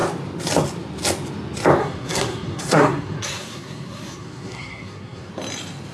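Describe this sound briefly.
Kitchen knife chopping an onion on a plastic cutting board.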